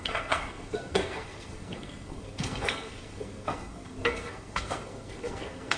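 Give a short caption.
Aluminium scaffold tubes being gripped and climbed, giving irregular metallic clanks, clicks and knocks.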